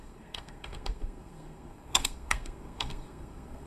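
Computer keyboard keys being typed: about half a dozen faint, separate keystrokes, unevenly spaced, as a short word is entered.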